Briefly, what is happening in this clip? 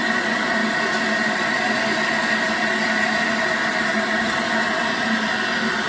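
The Flying Scotsman, an LNER A3 Pacific steam locomotive, standing in steam at close range: a steady hiss with a constant mechanical hum that holds the same pitch throughout.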